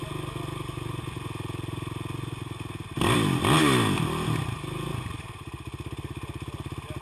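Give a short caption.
Kawasaki KLX450R's single-cylinder four-stroke engine running in gear with its wheel off the ground and spinning.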